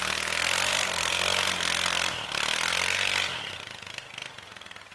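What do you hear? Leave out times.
ATV engines running and revving on a snowy trail, the pitch rising and falling with the throttle.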